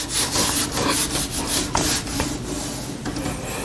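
Whiteboard marker rubbing across a whiteboard in quick, uneven strokes as figures and lines are written.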